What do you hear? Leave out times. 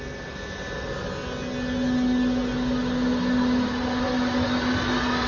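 Berlin U-Bahn train starting to pull out of a station.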